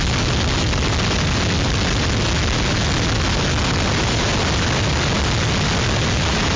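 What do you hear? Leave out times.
Harsh noise recording: an unbroken wall of noise from deep rumble to high hiss, at a constant loud level, with no beat, tune or pauses.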